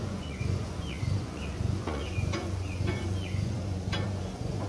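Diced sweet onions sizzling as they start to caramelize on a Blackstone flat-top griddle. From about one and a half seconds in, a metal spatula scrapes and clicks against the griddle steel several times as the onions are turned.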